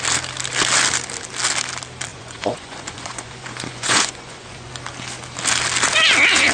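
Kittens scrabbling in a nylon pop-up cat tunnel and on a loose cloth, the fabric rustling and crinkling in irregular bursts, loudest near the end.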